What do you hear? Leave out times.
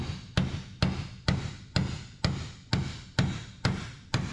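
Hammer striking a cold chisel to cut through a car's rusty steel quarter panel and its spot welds.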